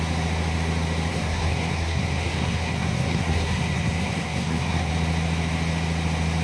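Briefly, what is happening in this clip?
Large band sawmill running steadily with a deep, even machine hum.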